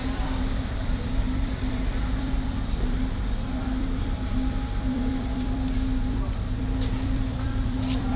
白沙尾觀光港, Hsiao Liouciou Island - In the next port
In the next port
Liuqiu Township, 觀光港路